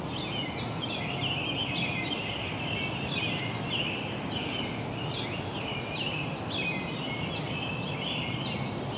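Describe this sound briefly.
Many small birds chirping and chattering together in a dense, unbroken morning chorus, over a steady low background noise.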